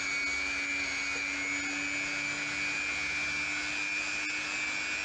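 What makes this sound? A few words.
rotary tool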